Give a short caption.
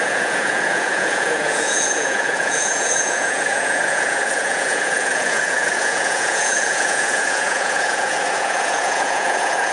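Large-scale model trains running on the layout's track: a steady whine of wheels and drive on the rails, with a squealing edge.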